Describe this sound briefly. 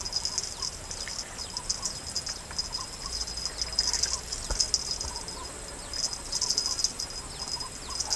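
Insects chirring steadily at a high pitch with fast pulsing, faint at this level.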